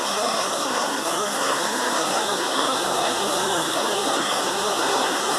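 Floodwater pouring over a dam's overflow spillway and rushing down the concrete channel: a steady, even rush of water from a lake overflowing after heavy rain.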